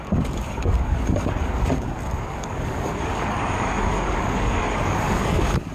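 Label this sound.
car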